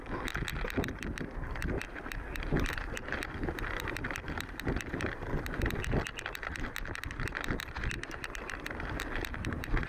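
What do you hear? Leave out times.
Mountain bike being ridden over rough trail, filmed from the bike itself: a continuous fast clicking and rattling from the bike, over low rumble.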